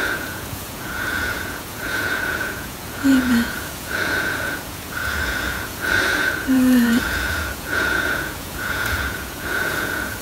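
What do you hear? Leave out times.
A woman breathing fast and evenly.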